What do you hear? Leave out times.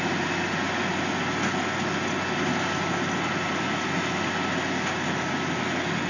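Steady drone of heavy farm machinery running together: a sugar beet harvester unloading beets from its elevator into a truck's trailer, with a tractor and trailer running alongside.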